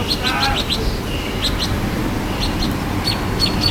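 Birds chirping: a scattered series of short, high chirps.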